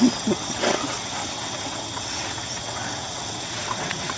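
Field crickets and other insects chirring steadily in a high, unbroken shimmer, with a dog panting faintly in a few short breaths near the start.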